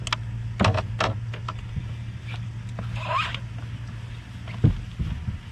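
Knocks and thumps on a fishing boat's deck as an angler moves about handling a freshly caught crappie, with a short squeak a little past three seconds in. A steady low hum runs underneath.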